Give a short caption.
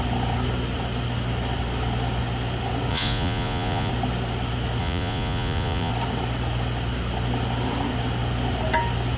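Steady low hum of room noise.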